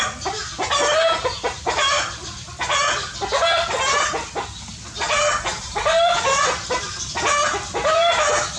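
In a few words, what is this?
animal calls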